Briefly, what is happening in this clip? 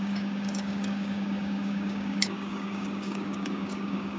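Small, sharp metallic clicks and taps of hand tools working on a steel shaft and sprocket: one click early.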